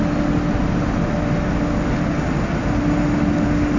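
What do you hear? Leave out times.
A ship's engine running steadily: a constant hum with overtones over a low rumble and an even wash of noise, as heard on deck aboard the vessel.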